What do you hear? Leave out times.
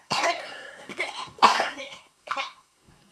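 A person's voice.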